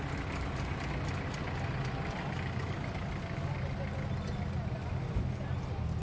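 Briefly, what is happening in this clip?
Engines of military off-road vehicles, a UAZ van and a UAZ jeep, running steadily as they drive slowly past on a dirt track, with people talking indistinctly.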